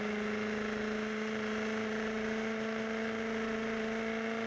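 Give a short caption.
HPI Baja 5B SS buggy's small petrol two-stroke engine running at a steady, held throttle.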